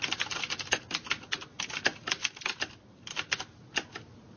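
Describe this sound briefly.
Keyboard typing.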